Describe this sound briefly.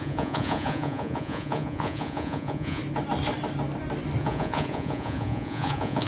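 Hands kneading crumbled chhana (fresh cottage cheese) with spices in a pan, with many small clicks and clinks against the pan.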